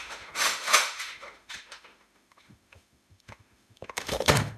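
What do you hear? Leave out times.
Several short bursts of clicks and knocks in a small room.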